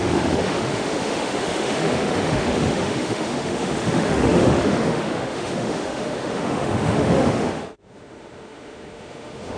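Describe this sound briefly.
Ocean surf.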